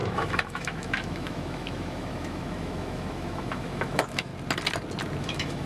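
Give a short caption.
JCB backhoe loader working: its diesel engine runs steadily while the backhoe bucket scoops and lifts broken stone.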